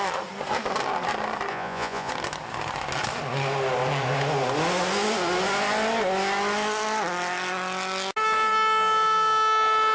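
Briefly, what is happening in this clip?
World Rally Cars at racing speed, passing one after another in a run of short clips. Each engine note climbs through the gears and falls away as the car brakes for a corner.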